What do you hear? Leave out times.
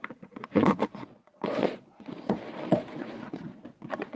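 A cardboard shipping box being opened and handled by hand: irregular scraping and crunching of cardboard, with a few sharp knocks.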